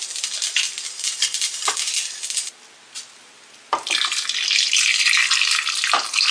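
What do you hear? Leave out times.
Cooking sounds around a pot of boiled chicken broth.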